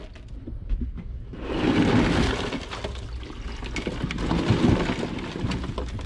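Ice, water and shrimp sliding and clattering out of a tipped ice chest into a kitchen sink. There is a louder rush about one and a half seconds in, then smaller clinks and slithers as the catch slides out.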